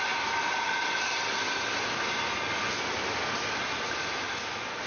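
Sand and aggregate pouring from a hopper chute into a metal bin, a steady rushing noise over plant machinery with a steady whine. The noise eases off near the end as the flow tapers.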